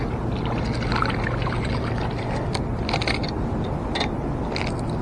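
Spinning reel being cranked to land a small chain pickerel: light, irregular clicks and rattles over a steady low background rush.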